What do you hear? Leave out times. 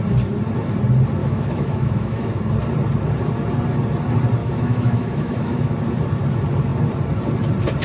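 Truck engine running steadily as the truck drives over a rough, muddy dirt track, heard from inside the cab, with scattered clicks and knocks from the cab and the road.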